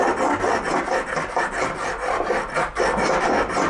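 Miniature brass hand plane being pushed back and forth along a pine block in quick, short strokes, its blade scraping the wood with a rasping sound several times a second as it takes fine shavings.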